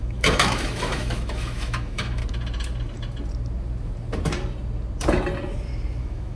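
Metal baking sheet set onto an oven rack with a few clatters as the rack slides in, then the oven door shut with a knock about four and a half seconds in. A steady low hum runs underneath.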